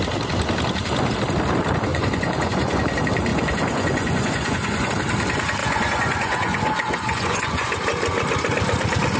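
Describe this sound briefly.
Two-wheel walking tractor's single-cylinder diesel engine running steadily and loudly while it pulls through a flooded rice paddy on cage wheels.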